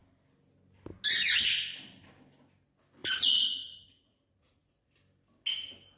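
Pet lovebirds giving shrill, screechy calls: two loud ones about a second long, then a shorter, fainter one near the end.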